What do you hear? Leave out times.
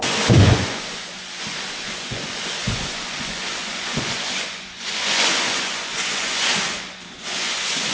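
Workshop handling noises.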